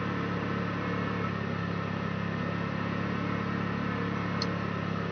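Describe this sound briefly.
Side-by-side's engine running at a steady cruise, an even drone that holds one pitch without revving.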